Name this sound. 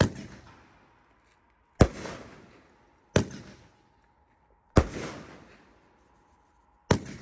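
fireworks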